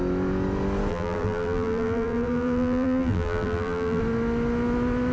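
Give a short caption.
Kawasaki Z900's inline-four engine, fitted with a full-system aftermarket exhaust, revving under hard acceleration.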